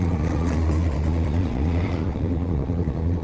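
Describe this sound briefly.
NASCAR Cup stock cars' V8 engines running: first a steady drone of cars circling the track.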